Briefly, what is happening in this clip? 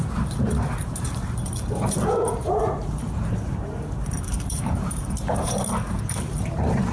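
Two dogs, a golden retriever and a smaller brown dog, play-fighting.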